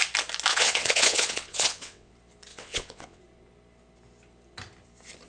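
A Pokémon booster pack's foil wrapper is torn open and crinkled in the hands for about two and a half seconds. After that it goes quiet apart from a couple of faint taps.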